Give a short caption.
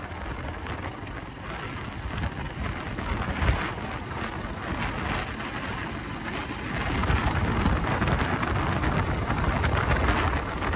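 Honda XR250R single-cylinder four-stroke enduro motorcycle riding at road speed, its engine buried under heavy wind noise on the microphone.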